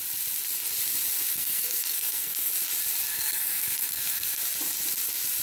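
Chopped banana flower and onions sizzling in hot coconut oil in a frying pan. Near the end a wooden spatula starts stirring and scraping through them and the sizzle grows louder.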